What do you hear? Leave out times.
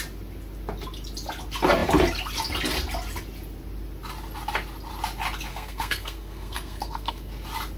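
Water sloshing and dripping in a plastic bucket as hands wash and squeeze aquarium filter sponges, in irregular bouts of splashing with small drips between.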